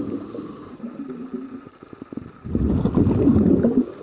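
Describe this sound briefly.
Scuba diver breathing through a regulator underwater.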